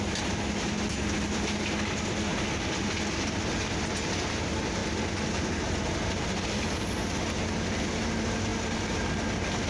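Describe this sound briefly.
Pakistan Railways PHA-20 diesel locomotive running along the line, heard from inside its cab: a steady engine drone over the rumble of wheels on track.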